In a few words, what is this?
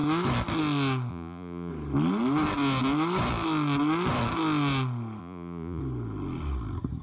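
car exhaust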